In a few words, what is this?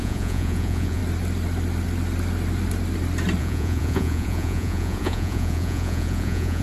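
excavator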